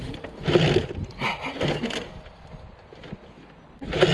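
Two-stroke off-road engine revved in short, uneven bursts, about three times, over a low running sound, with a quieter lull before the last burst near the end.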